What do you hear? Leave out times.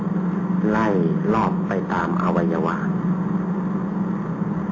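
A steady, loud low hum with hiss runs under a man's voice.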